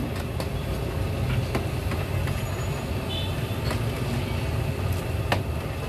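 Steady low rumble of street traffic with scattered sharp clicks.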